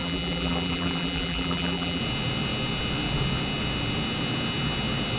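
Steady room tone: an even hiss with a faint electrical hum and several thin, steady high-pitched whines, with no distinct event.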